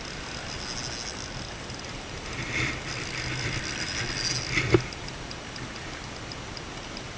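Spinning reel being wound, a faint whirring with light ticking that swells and ends in a sharp click about four and a half seconds in. After the click a faint, regular ticking goes on, about three to four ticks a second.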